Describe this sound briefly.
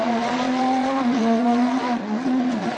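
Rally car engine pulling hard, its pitch climbing and dropping back several times as it accelerates, changes gear and brakes through tight bends.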